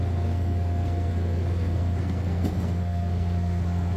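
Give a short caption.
Japa 405 firewood processor running steadily at idle, a constant low hum with a couple of light knocks.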